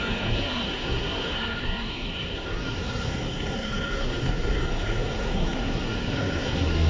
Presslufthammer/Betonschneidemaschine. Große Bergstraße. 07.10.2009 - Renovierungsarbeiten im Forum Altona